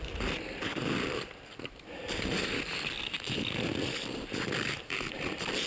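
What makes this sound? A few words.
footsteps in snow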